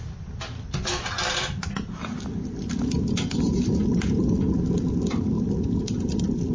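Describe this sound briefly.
Log fire burning in a homemade welded steel wood stove: crackling.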